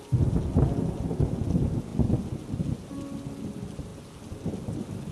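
A thunderclap over steady rain: it breaks in suddenly with a loud low rumble and several rolling peaks, then eases off to a quieter rumble under the rain.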